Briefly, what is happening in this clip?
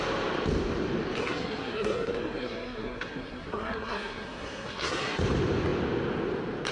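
Ice hockey practice in an indoor rink: pucks and sticks striking the ice, boards and glass in sharp, irregular knocks, some ringing out in the arena, with skate blades scraping the ice over a steady background noise.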